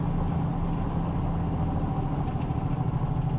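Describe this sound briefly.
Diesel engine of a Peterbilt 337 tow truck, heard from inside the cab while driving, running with a steady drone.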